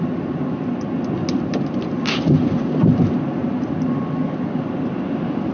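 Steady road and engine noise inside the cabin of a moving 2000 Honda Accord. Two short, louder low sounds come just past halfway, about half a second apart.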